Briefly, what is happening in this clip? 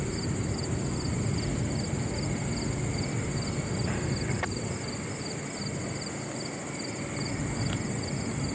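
Insects chirping in a steady, evenly pulsed high trill over a low, even rumble from the distant approaching diesel freight train and highway traffic.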